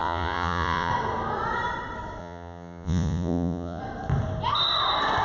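Volleyball rally: the ball thuds as it is hit, sharply about three and four seconds in, while girls' voices call out on court and swell into shouting near the end.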